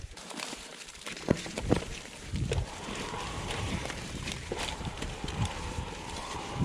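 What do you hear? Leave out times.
Mountain bike rolling downhill over dirt and fallen leaves on a forest singletrack, with wind on the microphone and the bike rattling.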